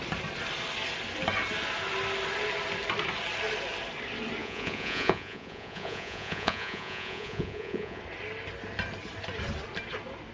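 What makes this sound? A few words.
frying food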